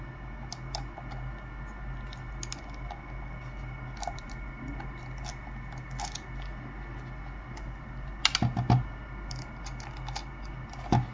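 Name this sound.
computer mouse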